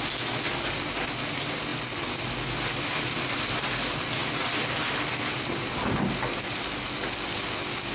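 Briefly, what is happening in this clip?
Sliced sucuk frying in butter in a pan with a steady sizzle.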